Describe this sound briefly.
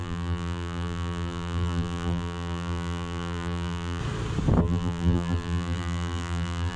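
Road traffic.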